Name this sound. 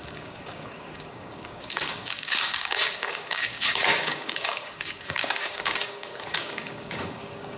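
card pack wrapper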